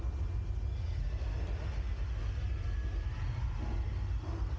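Deep, steady rumble of the subway earthquake effect, the low shaking noise that the ride uses to simulate a quake.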